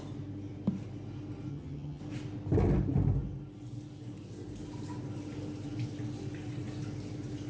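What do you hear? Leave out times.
Kitchen worktop handling noises.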